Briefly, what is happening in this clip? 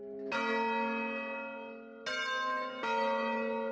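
A five-bell concerto in A-flat of bronze church bells, cast by Giorgio Pruneri in 1907, rung by swinging the bells, heard close up in the bell chamber.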